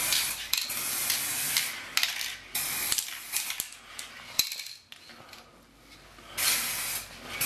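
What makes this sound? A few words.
spray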